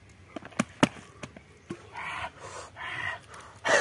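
Hand-stuffing marinated chicken pieces into a green bamboo tube: several sharp clicks and taps in the first two seconds, then two longer breathy rasps.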